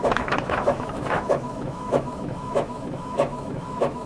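Epson EcoTank ET-2720 inkjet printer printing, its print head carriage sweeping back and forth with a regular click about every two-thirds of a second over a faint steady whine, with quicker clicks in the first second. It is running full solid-colour pages at high quality to flush clogged nozzles.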